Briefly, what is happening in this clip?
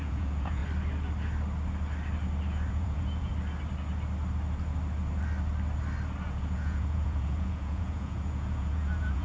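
Steady low rumble of outdoor background noise.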